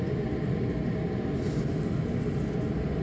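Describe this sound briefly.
Steady low background rumble, with a couple of faint handling knocks from the specimens being moved on the bench.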